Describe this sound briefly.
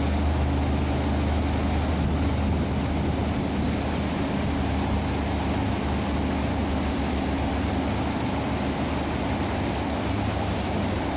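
Steady roar of a big whitewater rapid at high water, with the low drone of a jet boat's engine rising and fading several times as it powers through the wave train.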